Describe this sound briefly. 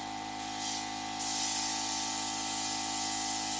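Compressed air hissing from a blow-gun nozzle on an air hose, blowing sanding dust off a scuffed truck cap.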